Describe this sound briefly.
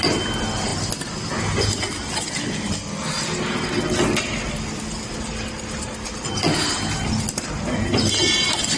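Tongue depressor bundling machine running: a steady low hum with irregular mechanical clicks and clacks and a few short squeaks as it feeds and bundles the wooden sticks.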